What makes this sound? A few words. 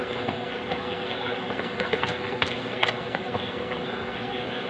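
screwdriver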